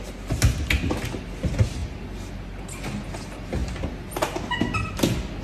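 Irregular knocks and thumps on kitchen cabinet doors as a baby monkey pushes at and climbs them, with a brief squeak a little past halfway.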